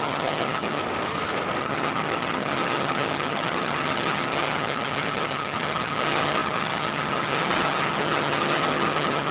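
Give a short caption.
Wind rushing over the microphone of a moving motor scooter, with road and engine noise under it and a thin steady whine running through.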